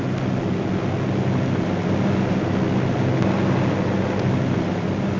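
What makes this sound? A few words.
aircraft engine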